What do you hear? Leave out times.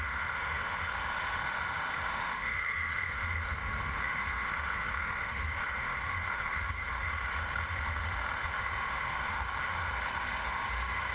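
Formula Vee race car's air-cooled VW flat-four engine running hard at racing speed, heard from on board, with small rises and falls in pitch through the corners.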